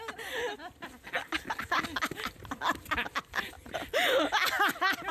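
Women laughing and squealing in short, arched cries about two-thirds of the way in, after a rapid, irregular run of clicks and taps.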